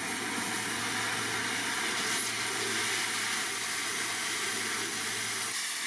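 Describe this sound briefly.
Oxy-acetylene cutting torch flame hissing steadily, the oxygen pressure set far too high.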